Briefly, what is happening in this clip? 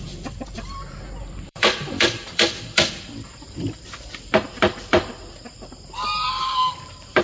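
Sharp knocks in runs, like blows from a hand tool: a few early on.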